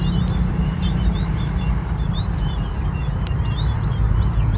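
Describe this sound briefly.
Outdoor nature ambience.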